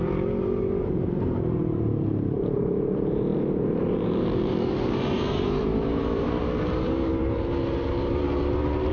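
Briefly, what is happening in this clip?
Motorcycle engine running on the move, its pitch rising and falling again and again as the throttle opens and closes, over a steady rush of wind and road noise.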